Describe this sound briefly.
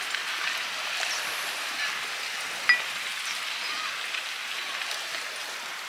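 Outdoor ambience: a steady hiss with a few short, high-pitched calls.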